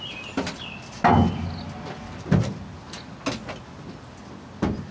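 Several irregular knocks and thumps, the loudest a little over a second in, with weaker ones about every second after.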